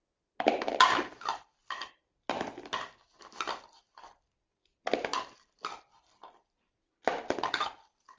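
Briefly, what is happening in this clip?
A spoon scooping wrapped sweets out of a bowl and tipping them into a clear plastic bowl, giving short, irregular clatters and rattles throughout.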